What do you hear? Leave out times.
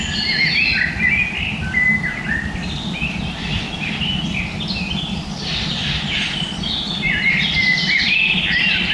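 Several songbirds singing in woodland, their short warbling and chirping phrases overlapping throughout, over a faint low steady hum.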